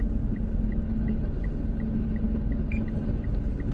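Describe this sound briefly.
Motorcycle engine running steadily with a low rumble.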